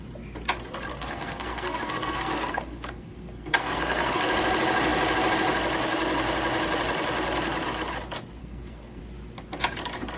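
Bernina sewing machine stitching two seams: a run of about two seconds, a short stop, then a longer, louder run of about four and a half seconds, each run opening with a click.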